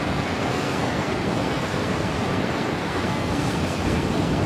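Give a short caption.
Several vintage Massey-Harris 21 self-propelled combine harvesters running together while cutting and threshing wheat: a steady, even mechanical rumble and rushing wash from their Chrysler petrol engines and threshing gear.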